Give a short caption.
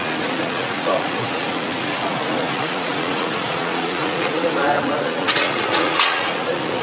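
Hydraulic oil press running with a steady mechanical noise as it builds pressure, under indistinct talk.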